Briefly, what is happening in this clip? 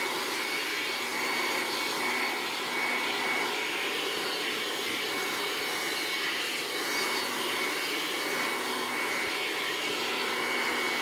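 Handheld electric air blower switched on.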